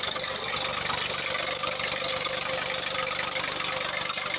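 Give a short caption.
Massey Ferguson 240 tractor's three-cylinder diesel engine running steadily, driving the pump of a new tubewell.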